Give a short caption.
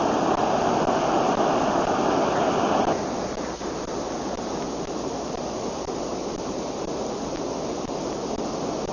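Sea surf breaking on a rocky shore: a steady wash of noise.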